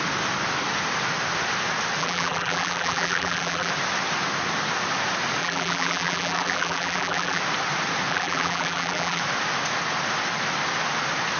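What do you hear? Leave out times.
Heavy downpour: rain falling hard and steadily on standing water and wet ground, an even hiss that does not let up.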